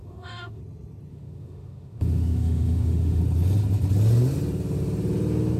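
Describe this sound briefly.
A drift car's engine revved up and down repeatedly, its pitch rising and falling.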